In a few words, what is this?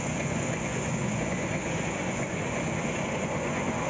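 train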